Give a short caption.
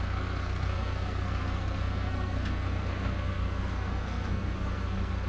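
Flatbed tow truck's engine idling steadily, with a low, even rumble.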